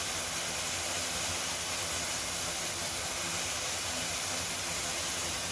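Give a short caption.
Twin Garrett T76 turboprop engines of an OV-10D+ Bronco running on the ground with both propellers turning, a steady, unchanging engine noise, during an engine trim run.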